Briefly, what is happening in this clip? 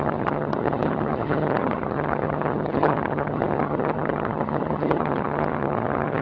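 Steady rush of wind over a bicycle-mounted action camera's microphone at about 35 km/h, mixed with tyre and road noise from the asphalt, with a few faint ticks from bumps.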